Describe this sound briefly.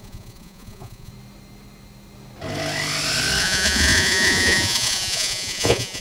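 Small rotary handpiece (jeweller's pendant-motor type) spinning a polishing wheel against a metal ring. Its thin motor whine rises and dips in pitch as the speed changes.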